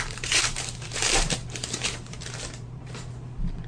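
Foil wrapper of a 2016 Spectra football trading-card pack crinkling and tearing as it is ripped open by hand, in quick crackling bursts over the first two and a half seconds.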